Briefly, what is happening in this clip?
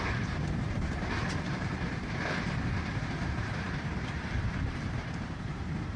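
Violent storm wind with rain, gusting hard and buffeting the microphone in a steady deep rumble.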